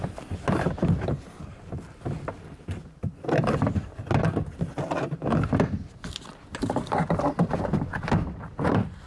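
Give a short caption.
Plastic interior trim panel in the rear cargo area of a 2023 Honda Passport being pulled and worked loose by hand: irregular knocks, clicks and rattles as the panel flexes against its mounting clips.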